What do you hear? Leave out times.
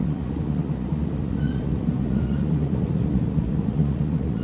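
Taiwan Railways passenger train running along the line, heard from inside the carriage: a steady low rumble of wheels on track, with faint short high chirps now and then.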